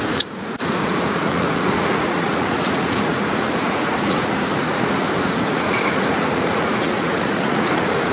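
Steady rushing of running water, with a short drop and a click about half a second in.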